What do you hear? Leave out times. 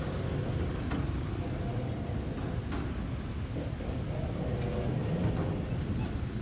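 Steady low rumble of motor vehicle engines and traffic.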